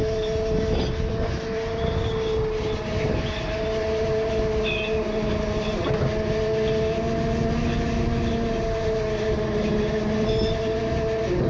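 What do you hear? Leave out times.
Fishing boat's engine and deck machinery running with a steady droning whine that wavers and drifts in pitch, over the rush of the boat through the sea.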